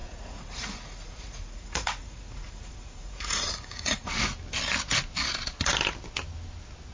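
Scissors cutting through a thin clear plastic mould tray: a run of snips through the plastic, ending in a sharp snap about five and a half seconds in.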